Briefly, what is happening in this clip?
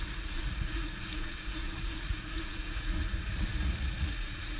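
Bicycle riding on a paved path.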